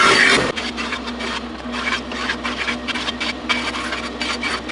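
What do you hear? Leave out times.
Bandsaw cutting the outline of a laminated wooden kayak paddle blade.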